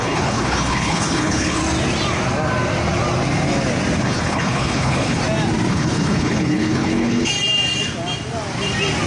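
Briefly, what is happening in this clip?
Several motorcycle engines and a quad bike running as they ride slowly past, with a crowd talking and calling out throughout.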